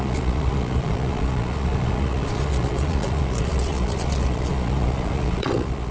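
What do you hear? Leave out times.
A knife working through the wing joint of a raw chicken, heard as faint scattered clicks, over a steady low rumble.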